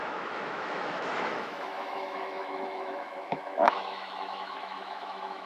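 Steady road and wind noise of a car at highway speed, giving way about one and a half seconds in to a quieter steady hum with several tones. Two sharp clicks come a little past halfway, the second the loudest sound.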